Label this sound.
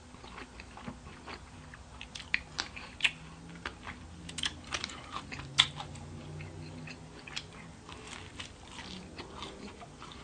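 chewing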